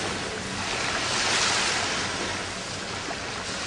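Sea waves washing, a steady rush of water that swells about one and a half seconds in and then slowly eases.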